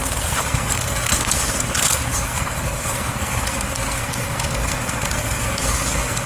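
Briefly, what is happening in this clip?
Large tailoring scissors cutting through a sheet of paper along a curved pattern line, heard as a few sharp snips over a steady low background rumble.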